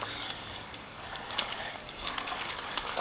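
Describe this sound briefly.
Climbing gear clinking and scuffing while the climber works up rock.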